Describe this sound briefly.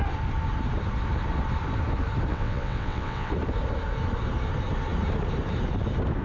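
Wind rushing over the microphone of a camera on a road bike at racing speed.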